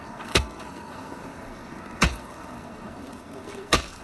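A long-handled pick striking stony ground three times, about a second and a half apart, as a channel is dug out by hand.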